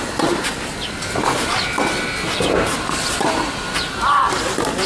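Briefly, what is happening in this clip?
Tennis rally on a clay court: repeated sharp pops of the ball struck by rackets, with ball bounces and footsteps on the clay between hits.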